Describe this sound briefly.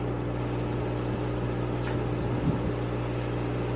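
Steady mechanical hum with scattered light clicks and knocks as a motorcycle carburetor is handled and wiped down with a paper towel, with brief paper rustling.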